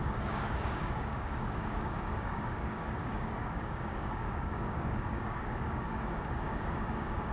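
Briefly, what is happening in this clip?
Car driving.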